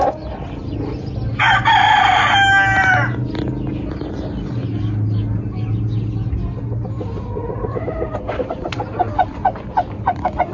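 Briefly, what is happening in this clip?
Game roosters crowing.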